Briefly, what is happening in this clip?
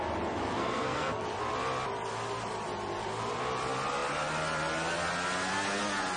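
MotoGP racing motorcycle engine.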